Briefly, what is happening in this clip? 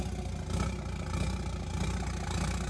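Cummins marine diesel engine running with a steady clatter.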